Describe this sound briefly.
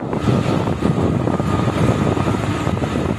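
Wind buffeting the microphone over the engine and road noise of a moving two-wheeler, heard from the pillion seat.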